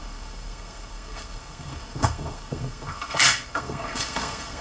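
A few small, scattered knocks and one sharp click about three and a half seconds in.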